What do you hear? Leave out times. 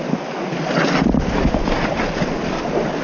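Steady rush of flowing river water, with a few short knocks.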